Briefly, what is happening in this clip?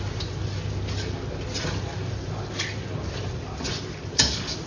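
Spatula scraping and knocking against a metal wok at irregular intervals while stirring sliced lung in thick red-chilli sambal, over a low steady sizzle of frying.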